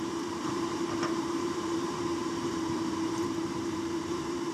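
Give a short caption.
Diesel engine of a LiuGong crawler excavator running steadily close by, with a strong steady hum over the engine noise.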